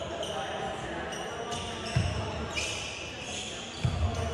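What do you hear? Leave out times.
Sounds of a basketball game on a hardwood gym floor: a ball bouncing in irregular strokes, with players' voices and shouts echoing in a large hall.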